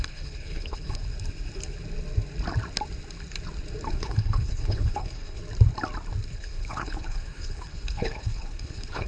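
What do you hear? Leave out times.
Underwater sound picked up by a camera held beneath the surface.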